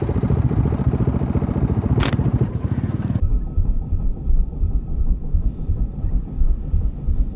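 Low, uneven rumble and buffeting on the microphone, with one sharp click about two seconds in.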